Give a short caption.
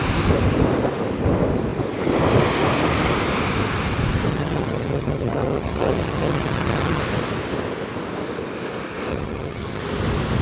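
Wind blowing over the microphone in gusts, swelling and easing several times with low rumbling buffets.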